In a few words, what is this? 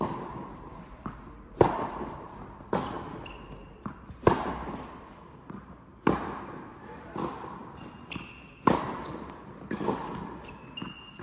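tennis ball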